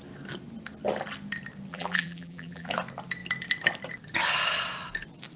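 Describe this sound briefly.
Close-miked eating sounds: wet lip smacks and mouth clicks from licking a wooden spoon of soft cup pudding.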